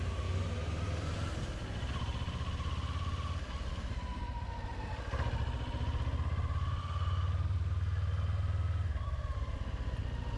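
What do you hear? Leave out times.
Kawasaki Ninja 400's parallel-twin engine running under way.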